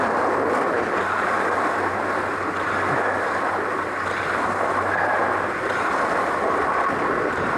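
Skis running over groomed corduroy snow, a steady hiss mixed with wind rushing past the microphone.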